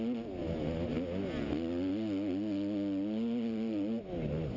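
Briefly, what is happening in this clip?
KTM MX2 motocross bike engine heard from the rider's helmet while racing, revving up and falling back over and over as the rider opens and closes the throttle through the corners and straights.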